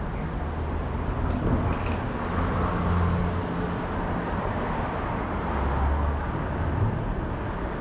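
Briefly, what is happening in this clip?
City street ambience: a steady wash of traffic noise with a low rumble.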